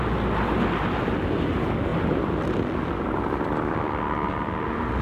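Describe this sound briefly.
Volkswagen Vanagon driving, with steady engine and road noise.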